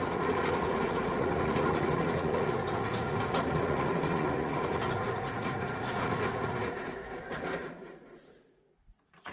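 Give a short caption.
Benchtop drill press switched on and running a 45-degree countersink into the touch hole of a steel flintlock barrel.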